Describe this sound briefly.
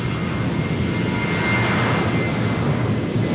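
Southwest Airlines Boeing 737's jet engines spooling up for a rolling take-off.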